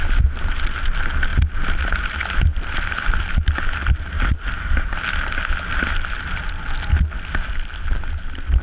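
Rushing wind noise on a skier's point-of-view camera microphone while skiing down through fresh snow, with a steady hiss and irregular low thumps from the ride.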